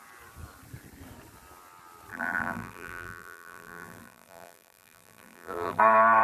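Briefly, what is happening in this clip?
Zebu cattle mooing, several calls one after another.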